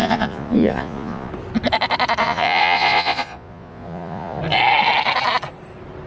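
Goats bleating: a short call at the very start, a long wavering bleat about two seconds in, and another wavering bleat about five seconds in.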